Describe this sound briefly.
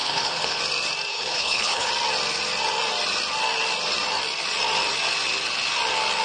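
Eastwood electric drum-type paint grinder running on its lowest speed setting, its abrasive drum stripping paint and rust off a car's rusted sheet-metal taillight bucket. The grinding starts abruptly and runs steadily as a hissing rasp over the motor's hum, rising and falling slightly as the tool is pressed and moved.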